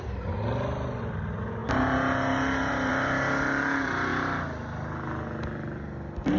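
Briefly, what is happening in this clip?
Supercharged V8 muscle car revving hard, its engine note climbing and dropping several times.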